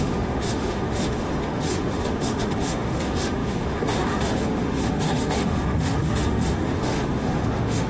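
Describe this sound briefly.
Copic E57 Light Walnut marker nib stroking back and forth on tracing paper in many short, scratchy strokes, filling in and blending the wood-floor colour.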